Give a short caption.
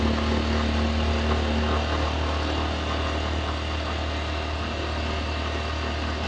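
Engine and road noise of a moving vehicle heard from inside the cabin.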